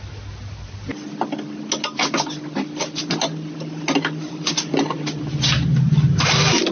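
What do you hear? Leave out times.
Makita cordless drill-driver driving screws through metal coat hooks into an oak board.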